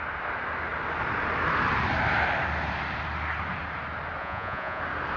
An der Durchfahrtsstraße N17 an einem leicht windigem Sommertag. Die Geräusche vorbeifahrender Fahrzeuge unterbrechen die Stille des Ortes in der neben Vogelstimmen immer wieder das Gluckern von Hühnern zu hören ist.
At the through street N17 during a mild windy summer day. The silence of the village with the sounds of birds and chicken interrupted by the sounds of passing by traffic.
7 August, 13:50